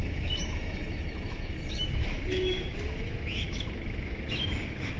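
Birds chirping outdoors: short, high, rising chirps repeated every second or so over a steady background hiss.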